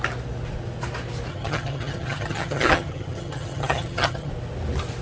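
Blister-packed Hot Wheels cars being handled and pulled from a cardboard case: a scattering of light clicks and crinkles from the plastic blisters and card backings, the sharpest about three seconds in, over a faint steady low hum.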